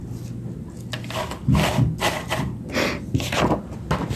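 Paper and cardboard scraping and rustling in a run of irregular strokes, starting about a second in, as a folded brochure card is worked out of the packaging by hand.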